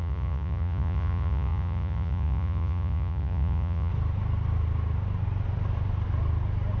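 Triumph Tiger 1200's three-cylinder engine idling steadily while the bike stands still, a loud, even low rumble.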